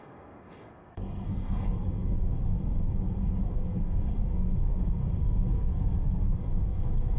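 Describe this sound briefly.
A quiet outdoor rumble under a distant volcanic eruption.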